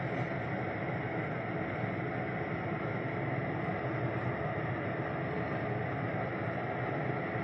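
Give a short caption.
Steady noise of curry gravy cooking in a steel pan over a strong gas burner.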